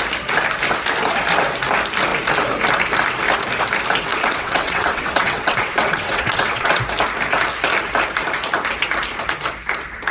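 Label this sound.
audience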